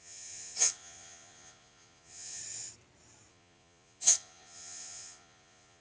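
Two sharp clicks about three and a half seconds apart, from flicking the arrow of a handheld jelly-bean game spinner. Short breathy hisses come before and after each click.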